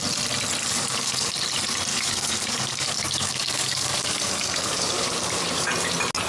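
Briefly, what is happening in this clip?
Hot oil sizzling steadily in a frying pan, with fine crackles all through.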